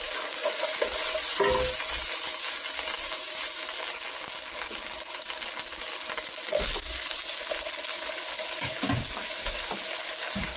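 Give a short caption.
Onions and ginger sizzling in oil in a nonstick wok, stirred with a wooden spatula that scrapes and knocks against the pan now and then.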